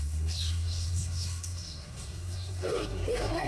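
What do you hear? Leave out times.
Low rumble of wind on the microphone, with a few faint clicks.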